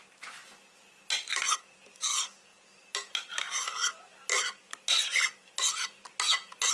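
A bowl of thick whipped cream and condensed milk being scraped and tipped out into a pot: about a dozen short scraping sounds. They start about a second in and cut off suddenly near the end.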